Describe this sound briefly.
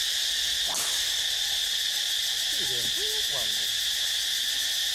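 A steady chorus of insects, an even, shrill drone that holds without a break.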